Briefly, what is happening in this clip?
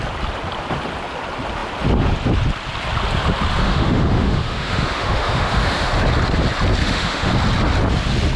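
Strong wind buffeting the microphone, with choppy waves slapping around a canoe.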